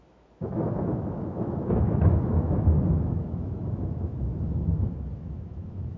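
Thunder rumble: it breaks in suddenly under half a second in, is loudest about one and a half seconds in, then slowly dies away.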